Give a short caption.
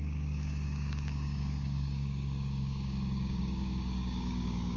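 A 1997 Peterbilt tractor hauling a loaded lowboy trailer, its diesel engine running loud with the pitch slowly falling as the rig slows.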